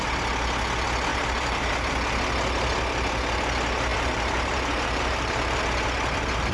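Vactor sewer vacuum truck's engine running steadily with a low hum, powering the hydraulics while the hose boom is swung by remote.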